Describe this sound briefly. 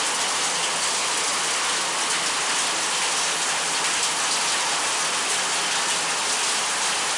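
Heavy thunderstorm downpour: a loud, steady hiss of rain that does not let up.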